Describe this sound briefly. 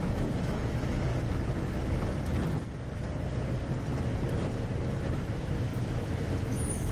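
Engine and road noise of a moving safari vehicle, heard from inside.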